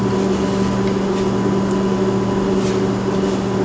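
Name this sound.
hum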